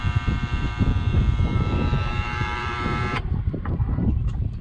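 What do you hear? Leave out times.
Old boat-lift controller's motor contactors buzzing steadily while the lift is switched on; the buzz is harmless, the contactors work fine.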